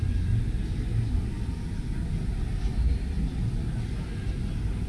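Hall ambience: a low steady rumble with faint background chatter.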